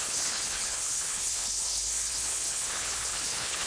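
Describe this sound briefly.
Compressed-air spray gun hissing loudly and steadily as it blasts a rear drum brake assembly clean.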